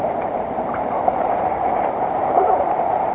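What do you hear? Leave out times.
Shallow, stony river flowing past with a steady rushing sound. A few faint clicks are heard in the later part.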